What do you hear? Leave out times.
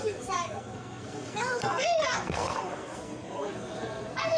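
Young children talking and chattering excitedly close to the microphone, over a faint steady low hum.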